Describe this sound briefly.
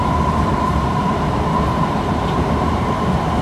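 Kawasaki C151 MRT train running at speed, heard from inside the car.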